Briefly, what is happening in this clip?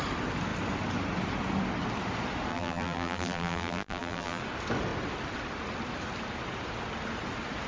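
Steady outdoor street ambience with traffic noise.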